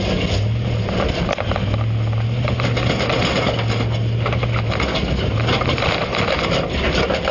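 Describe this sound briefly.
Truck driving, its engine rising and falling in speed under heavy road and chassis noise, picked up close by a camera mounted under the vehicle beside the rear suspension.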